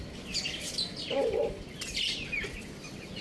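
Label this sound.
chicken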